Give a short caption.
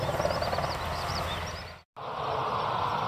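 SH-60K helicopter hovering, its rotor making a fast low pulsing over the steady run of its turboshaft engines.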